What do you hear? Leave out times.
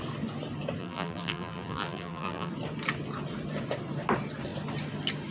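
Close-up mouth sounds of someone eating fried tempe and salted fish by hand: scattered small clicks and smacks of chewing.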